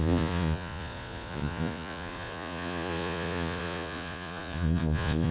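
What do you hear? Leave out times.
A tractor's diesel engine runs steadily under load as it pulls a trolley heaped with soil up a dirt slope.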